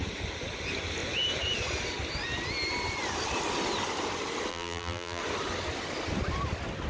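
Small waves washing and breaking in shallow water at the shoreline, a steady rush of surf, with wind rumbling on the microphone.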